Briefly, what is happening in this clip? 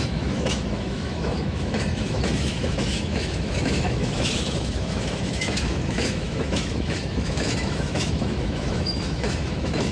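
Freight train's open gondola wagons rolling past close by: a steady rumble with a fast run of clicks as the wheels cross rail joints.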